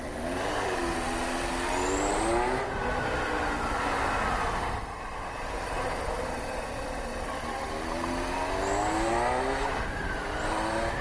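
Kawasaki KZ1000's carburetted air-cooled inline-four accelerating under load. The revs climb and then drop at a gear change, twice, with wind rushing over the microphone.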